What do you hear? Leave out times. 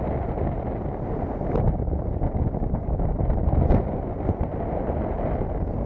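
Wind buffeting a head-mounted camera's microphone.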